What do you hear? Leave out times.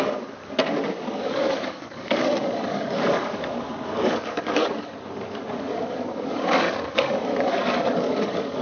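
Skateboard wheels rolling over the rough, cracked concrete of an empty swimming pool, a steady grinding rumble broken by sharp clacks and knocks of the board on the concrete.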